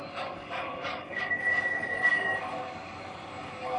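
MTH O gauge three-rail model train running, with an evenly repeating steam chuff from the locomotive's Proto-Sound system at about three beats a second. A high steady squeal lasts about a second in the middle.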